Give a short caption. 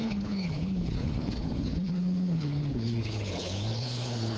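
A rally car's engine revving hard on a gravel special stage. The engine note climbs and falls off several times as the driver lifts and shifts, over the hiss of tyres on loose gravel.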